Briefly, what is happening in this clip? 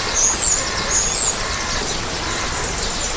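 Creek water running steadily, with small birds chirping and singing at intervals.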